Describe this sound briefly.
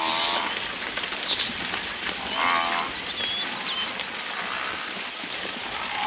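An African buffalo herd on the move.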